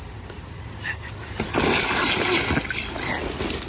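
Water splashing and sloshing in a shallow inflatable pool as a child slides into it, a rush of splashing that starts a little under halfway through and lasts about a second and a half.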